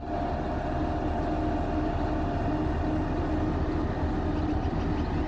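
Bomag single-drum road roller's diesel engine running steadily under way, a loud, even drone with a constant hum that starts abruptly just after the beginning.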